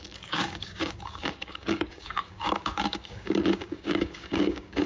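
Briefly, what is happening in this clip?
Hard ice being crunched and chewed close to the microphone.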